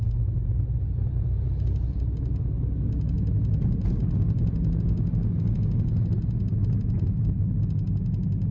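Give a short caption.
Steady low rumble of a car driving along a road, heard from inside its cabin.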